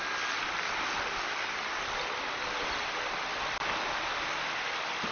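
Steady rushing noise of strong storm wind blowing over the open river and city, heard through an outdoor webcam microphone.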